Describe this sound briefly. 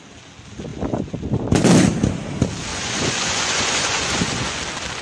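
Aerial fireworks display.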